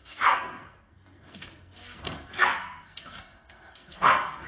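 French bulldog puppy barking three times, short barks about two seconds apart, with fainter sounds between.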